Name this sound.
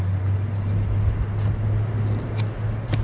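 motor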